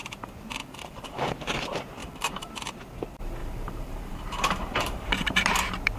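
Scattered clicks, knocks and rustling from equipment being handled, with a low steady hum coming in about halfway through and a sharp click near the end.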